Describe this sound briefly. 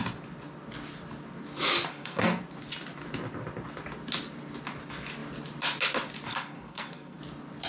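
A smartphone being prised apart by hand: irregular small plastic clicks, snaps and scrapes of its case and frame.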